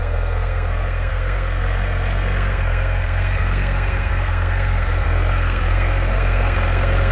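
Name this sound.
motorcycle engine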